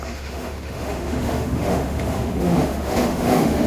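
Wooden spoon stirring a pan of leafy vegetable soup as the broth simmers, with faint scraping and bubbling over a steady low hum. A faint voice is in the background partway through.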